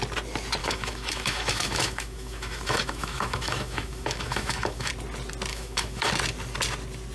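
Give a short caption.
Plastic starter housing of a Stihl 025 chainsaw being fitted and pressed onto the saw by hand. Irregular light clicks, scrapes and rustles of plastic against the saw body.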